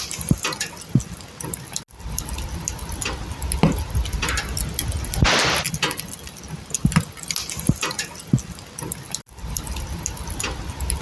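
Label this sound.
log fire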